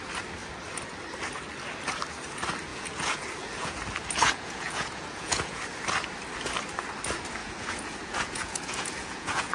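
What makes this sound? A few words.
footsteps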